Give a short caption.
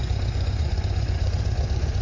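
A Farmall F-20 tractor's four-cylinder engine running at a steady idle.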